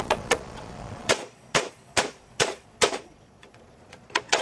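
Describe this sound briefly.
A hammer striking the plastic case of an HP printer-scanner: sharp knocks at irregular intervals, about a dozen.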